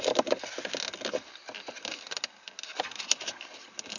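Hands handling a plastic 12-volt power socket bracket and its wiring: a run of clicks and rattles from about half a second to one and a half seconds in, scattered ticks after, and a louder plastic clatter near the end.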